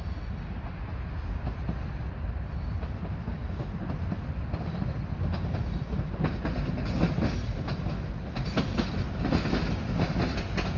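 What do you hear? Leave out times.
A train rolling by on the rails: a steady low rumble.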